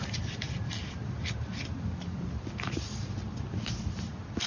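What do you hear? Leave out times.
Paper being folded and creased by hand against a plastic board.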